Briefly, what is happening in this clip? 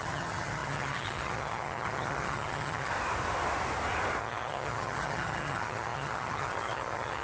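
BR Standard Class 4MT tank locomotive and its coaches running on the line at a distance: a low rumble and a steady hiss that swell a few times. Birds call faintly over it.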